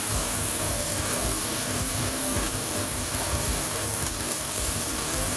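Steady rushing noise with a low rumble from a running kitchen stove set-up, as minced beef and tomatoes cook in a wok over medium heat.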